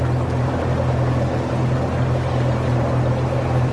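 Boat motor running steadily, a low even hum with a faint hiss of water and air over it.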